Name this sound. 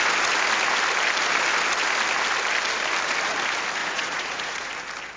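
audience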